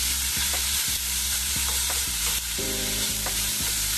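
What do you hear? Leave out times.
Mushrooms and garlic sizzling steadily as they fry in oil in a nonstick frying pan, with a spatula stirring and scraping against the pan in short clicks.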